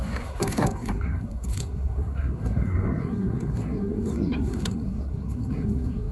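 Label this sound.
bird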